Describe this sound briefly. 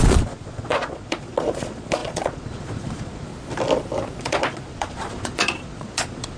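Handling noise of a tablet being held and moved: irregular taps, clicks and rubbing against its case.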